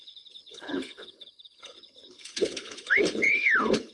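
A steady high insect trill with bird sounds over it: in the second half a loud whistled call that rises and then falls, over repeated low coos.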